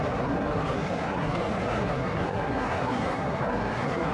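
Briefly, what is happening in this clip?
Steady rush of water from a boat under way, with wind noise on the microphone.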